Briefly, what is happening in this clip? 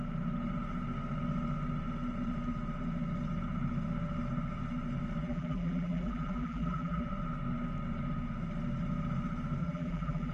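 A small boat's motor running steadily under way, heard from on board: a constant low drone with a steady higher whine on top.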